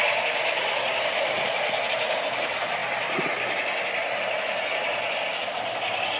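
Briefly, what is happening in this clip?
00 gauge model train running along garden track: a steady whirring rumble of motor and wheels that slowly grows a little fainter.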